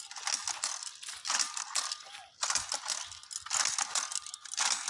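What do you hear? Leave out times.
Hand-held jab planter sowing maize seed in stony soil.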